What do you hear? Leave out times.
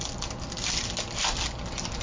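Trading card pack wrappers being torn open and crinkled by hand, with the cards inside handled and stacked: a long run of short, quiet rustles and tears.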